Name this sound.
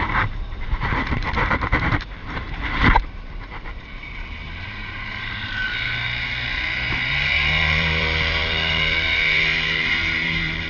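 paramotor engine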